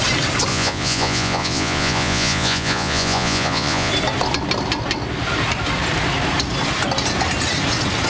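Metal spatula scraping and clinking against a steel wok as food is stir-fried, in quick irregular clicks, over steady street noise.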